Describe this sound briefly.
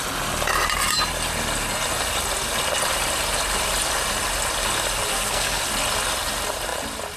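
Olive oil sizzling and bubbling steadily in an aluminium mess tin over a gas camping stove as an ajillo of mushrooms and octopus cooks.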